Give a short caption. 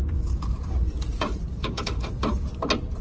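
A wrench working the bolt of a truck's airbag impact sensor loose: a run of irregular metallic clicks.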